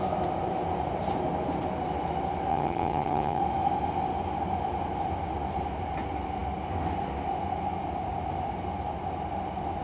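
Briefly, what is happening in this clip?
Tokyo Metro 10000 series train running, heard from inside the passenger car: a steady rumble of wheels and motors with a strong tone that slowly falls in pitch. The sound grows gradually quieter, as when the train is slowing.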